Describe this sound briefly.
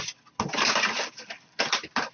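Baseball card hobby box being torn open by hand and its foil card packs handled: irregular crinkling and tearing of cardboard and foil wrappers with short pauses.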